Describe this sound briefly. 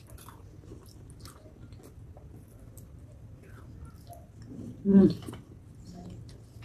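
Soft chewing and biting, with small wet mouth clicks, as a person eats a boiled egg.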